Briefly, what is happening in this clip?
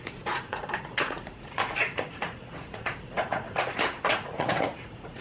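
Plastic-foil food pouch crinkling and rustling in a quick series of crackles as it is handled and emptied into a pot.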